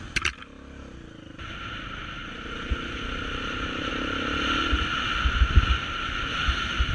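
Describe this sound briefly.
Beta 350 enduro motorcycle engine running as it is ridden, the revs rising and falling again and again with gear changes and throttle.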